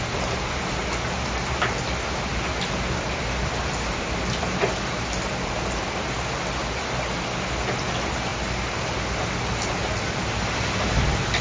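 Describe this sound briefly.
Steady heavy rain falling on concrete paving and a house, with scattered sharp ticks of single drops landing.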